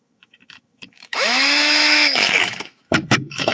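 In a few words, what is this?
electric screwdriver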